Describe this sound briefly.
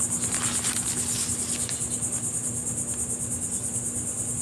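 Steady high-pitched insect chorus, an even rapid pulsing trill typical of crickets.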